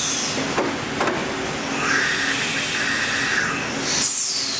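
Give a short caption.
Four CNC router spindles of a C.R. Onsrud E-Series machining center going through an automatic tool change. There are repeated hissing blasts of compressed air, and falling whines as the spindles slow down, over a steady machine hum.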